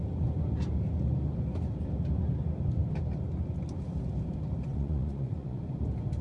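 Steady low rumble of a moving limited express electric train, heard from inside the passenger car, with a few faint clicks from the wheels and track.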